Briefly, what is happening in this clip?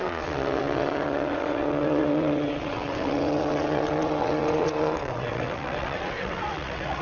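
A motor vehicle's engine running at a steady pitch, rising slightly.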